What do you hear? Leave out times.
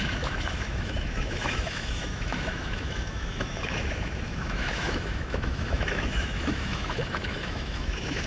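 Kayak paddle strokes splashing and water lapping against a plastic kayak hull on choppy sea water, with irregular small splashes throughout.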